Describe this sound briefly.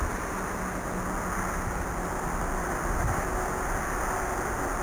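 RC One Xtreme quadcopter's motors and propellers whining at a distance, the pitch sliding slowly down and up as it flies, over steady wind noise on the microphone with a few low thumps.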